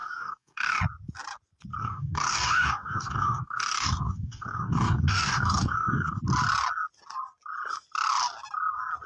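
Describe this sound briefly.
A flock of demoiselle cranes calling: many loud calls overlap in quick succession, broken by a few short pauses.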